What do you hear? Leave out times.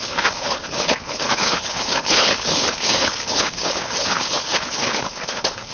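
Rooftop gravel crunching and scraping under a dancer's feet as she steps, turns and slides.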